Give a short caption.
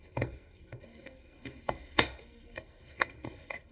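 A cardboard CD box set being handled and opened: a string of light taps, rubs and clicks as the card CD sleeves are slid out.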